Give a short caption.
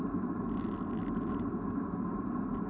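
Wind buffeting the microphone and road rumble while riding a bicycle, with scattered sharp clicks and rattles.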